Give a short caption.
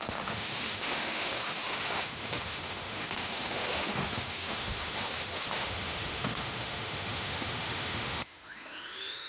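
Nylon stuff sack and sleeping mat rustling and crinkling with sharp clicks as the mat is pulled out and unrolled.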